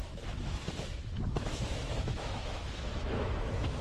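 Wind buffeting the microphone of a board-mounted action camera and the snowboard sliding and scraping over groomed snow during a fast downhill run: a loud, continuous rush with a heavy low rumble.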